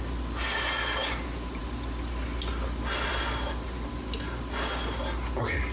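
A person blowing softly on a hot forkful of mac and cheese to cool it: two faint puffs of breath about two seconds apart, then a shorter breath near the end.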